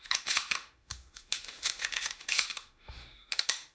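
Irregular metallic clicks and clacks of a semi-automatic 12-gauge shotgun being handled: the action and loading gate are worked by hand while dummy shells go into the magazine tube. The clicks come in small clusters, with the sharpest ones about half a second in, around two and a half seconds in, and near the end.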